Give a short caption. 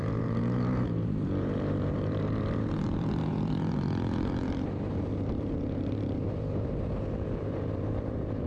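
Honda Grom's small single-cylinder engine idling.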